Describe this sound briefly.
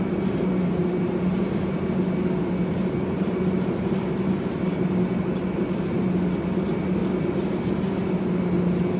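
Vibrating-knife cutting machine running as its head cuts printed sheet stock: a steady low hum with a faint high whine above it.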